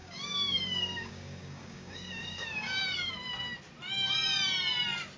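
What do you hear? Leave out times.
A group of hungry month-old kittens meowing over one another without pause, in high calls that rise and fall.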